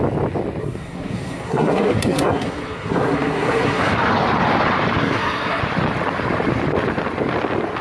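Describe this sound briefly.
Aprilia Tuono 1000 motorcycle running under way, its loudness surging and easing several times, mixed with wind buffeting on the microphone.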